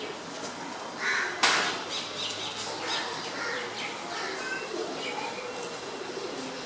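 Birds calling faintly in the trees, with one sharp crack just under one and a half seconds in.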